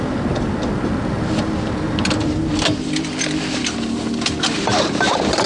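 Car interior while the car rolls slowly: a steady low engine and road rumble, with the windscreen wiper sweeping. From about halfway through comes a run of sharp, irregular clicks and knocks.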